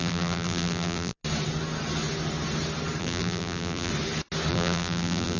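Two small propellers on a variable-pitch rotor pendulum spinning steadily: an even rush of air with a low, steady motor hum. The sound cuts out for an instant twice.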